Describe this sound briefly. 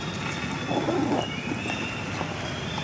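Outdoor ambient noise, steady throughout.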